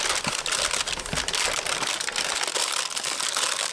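A large paper cooking liner for a cast-iron Dutch oven crinkling and rustling as it is pressed and smoothed into the pot by hand, in quick irregular crackles.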